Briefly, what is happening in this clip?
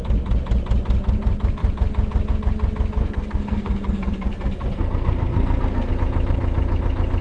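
Narrowboat's two-cylinder Lister diesel engine running under way with a rapid, even firing beat.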